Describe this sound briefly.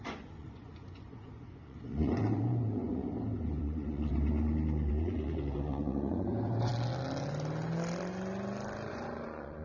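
1997 Ford Mustang SVT Cobra's 4.6-litre DOHC V8 through an X-pipe exhaust with no catalytic converters and no mufflers, rumbling at low speed.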